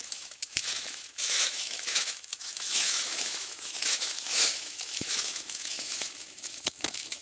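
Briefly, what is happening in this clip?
Footsteps crunching through dry fallen leaves, with twigs and branches brushing and scraping past, and a couple of sharp cracks from snapping twigs.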